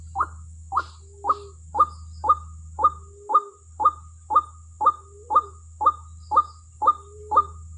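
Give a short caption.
White-breasted waterhen calling.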